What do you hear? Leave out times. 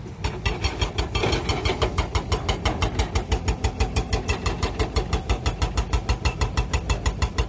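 Diesel engine of a Sumitomo SH130 hydraulic excavator running close by while it digs, a steady, evenly pulsing throb.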